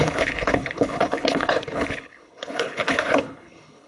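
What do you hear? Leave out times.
Clear hard-plastic blister tray of a perfume gift set clicking and crackling as a small spray bottle is worked out of it, in two bouts of handling with a brief pause between.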